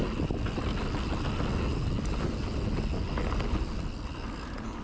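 Mountain bike ridden on a dirt trail, heard on the action camera's microphone: gusty wind buffeting over tyre rumble, with small scattered rattles and clicks from the bike.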